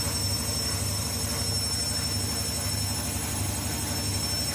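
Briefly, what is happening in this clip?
Beko WM6152W front-loading washing machine on its spin cycle: the drum turning fast, with a steady low rumble, a quick even throb and a steady high-pitched motor whine.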